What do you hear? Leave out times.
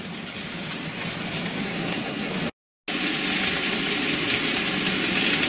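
OO-gauge model freight train of Hornby TTA tank wagons running round the layout: a steady rolling rumble of wheels on track and the locomotive's motor, slowly getting louder, with faint ticks as the wheels cross rail joints.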